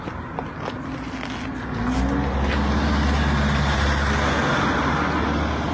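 A motor vehicle passing close by: engine hum and tyre noise come up about two seconds in, peak, then fade away.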